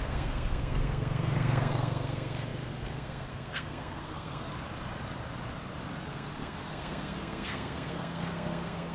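Portable motorcycle-wash water pump running with a steady hum while its spray gun jets water, under a constant hiss. A passing vehicle swells louder about a half to two and a half seconds in.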